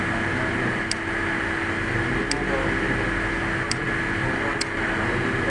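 Steady background hum and hiss with a constant low tone, broken by four sharp computer-mouse clicks spread about a second apart.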